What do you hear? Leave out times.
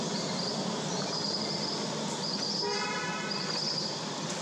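Outdoor ambience.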